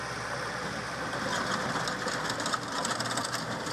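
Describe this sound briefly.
Yanmar tractor's diesel engine running steadily.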